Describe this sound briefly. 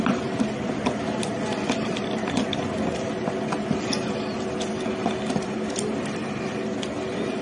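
Scattered small clicks and light metallic ticks of a precision screwdriver backing out the tiny mid-frame screws of a smartphone, with a faint steady hum underneath.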